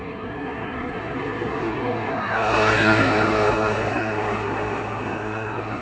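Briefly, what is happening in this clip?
Boeing 777F's GE90 jet engines during landing rollout. The steady noise builds slowly.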